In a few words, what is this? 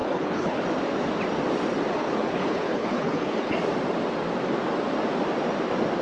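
river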